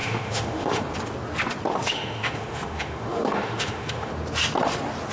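Tennis rally on a hard court: sharp pops of the ball coming off the racket strings, about one every second and a half, with fainter knocks between.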